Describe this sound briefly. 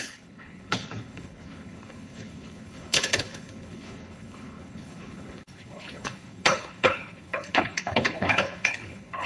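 Irregular metallic clanks and clicks of wrenches, bolts and steel control arms being handled and fitted into suspension brackets.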